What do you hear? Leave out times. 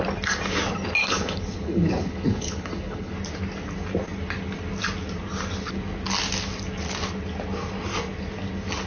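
Eating sounds: chewing and crunching bites of a toasted ham sandwich, with occasional slurps of crab and corn soup from a plastic spoon. The sounds come in short, irregular bursts, with a few louder ones among many soft clicks.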